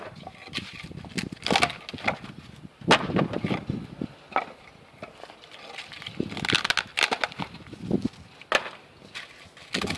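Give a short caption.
Cast tiles being released from their moulds: irregular knocks, taps and cracking sounds as the moulds are struck and the tiles come free.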